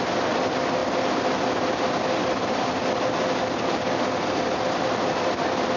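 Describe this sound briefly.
Steady drone of a Sakurajima ferry's engines heard on its own deck: an even, unbroken hum over a constant rush of noise.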